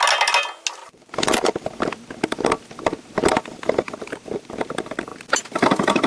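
Scattered metallic clicks, taps and clinks of hands working a drill press chuck to change the drill bit. A single sharp click about five and a half seconds in is the loudest.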